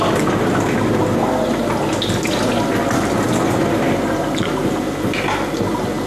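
Oil and water sizzling under the glass lid of a frying pan on a gas burner, with a sharp pop or spit about every second, as the liquid comes to the boil.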